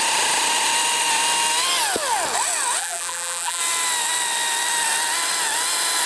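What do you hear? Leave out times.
Husqvarna T535iXP battery chainsaw cutting through a log, its electric motor and chain making a steady high whine over the hiss of the chain in the wood.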